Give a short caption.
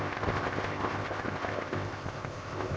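Steady rush of wind and road noise from a car driving along at speed, heard from the passenger seat.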